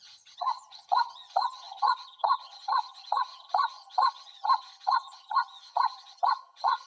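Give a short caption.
White-breasted waterhen calling.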